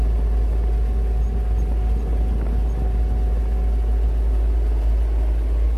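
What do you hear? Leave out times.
Tractor diesel engine running steadily.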